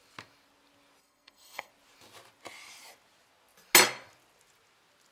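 Handling sounds of a lemon half being rubbed over a carp on a wooden cutting board: small knocks and brief rubbing scrapes, then one sharp knock on the wooden board about three and a half seconds in, the loudest sound.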